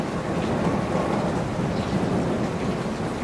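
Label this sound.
rain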